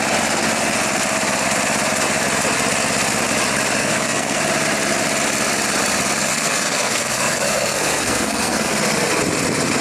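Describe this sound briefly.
Engine of a homemade mini-tractor running steadily as the tractor drives along.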